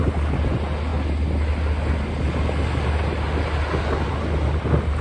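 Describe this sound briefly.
Small waves breaking and washing up a sandy beach.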